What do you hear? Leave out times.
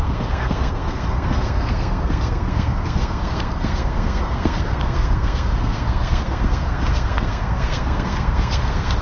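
Running footsteps on a paved path in a steady rhythm of footfalls, over a steady low rumble of wind on the microphone.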